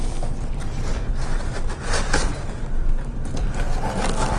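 Rustling, crinkling and light clicks of packaging as printer parts are pulled out and handled.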